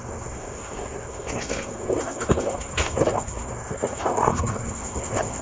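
A steady, high-pitched insect chorus over the rumble of wind on the microphone, with scattered light knocks and crackles as a Onewheel rolls over a sandy trail.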